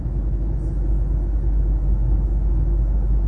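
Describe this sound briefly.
Stadler ЭШ2 (KISS) double-decker electric train running, heard from inside the carriage as a steady low rumble.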